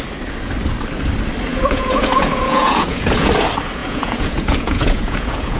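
Mountain bike descending a rocky dirt trail: tyres rumbling and crunching over dirt, roots and rock slabs, with many sharp knocks and rattles from the bike. Louder and rougher a little past halfway, and a short steady tone is heard about two seconds in.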